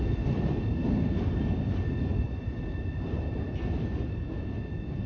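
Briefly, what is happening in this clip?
New MBTA Red Line subway train (CRRC 1900-series car) pulling away from the platform into the tunnel. Its rumble fades steadily as it recedes, over a steady high-pitched whine.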